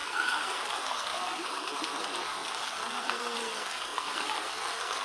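Steady flow of water running and trickling into an elephant enclosure's pool, an even, continuous rushing.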